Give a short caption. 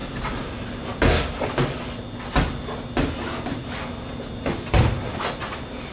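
Boxing gloves landing punches during sparring, a sharp thud at a time.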